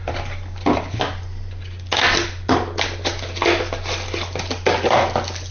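Trading cards being handled and slid against one another, with a clear plastic card sleeve: a series of short rustles and swishes, roughly one a second, over a steady low hum.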